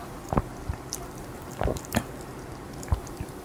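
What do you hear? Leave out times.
A person gulping down soda in one go.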